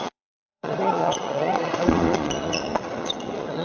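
Indoor badminton play: sharp racket-on-shuttlecock hits and short high squeaks, typical of court shoes on a sports-hall floor, over a background of voices. The sound cuts out completely for about half a second near the start.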